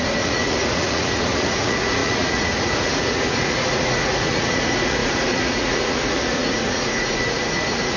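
Hurco VM20i CNC vertical machining center running with its spindle set to about 2,000 rpm: a steady whirring hiss with a thin, steady high whine.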